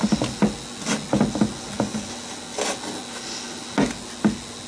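Scattered light clicks and taps of multimeter test probe tips being pressed and scraped against the terminals of a small lithium-ion motorcycle battery, with a sharper click about four seconds in.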